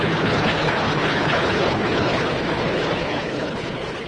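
Propeller aircraft engine drone with a rushing noise, steady and easing off slightly near the end.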